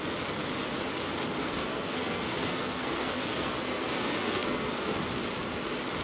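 Steady rushing noise of wind over a moving bike-mounted action camera's microphone, mixed with the hum of city street traffic.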